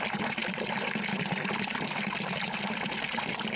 Bassin fontaine, plus de débit en ce début d'automne.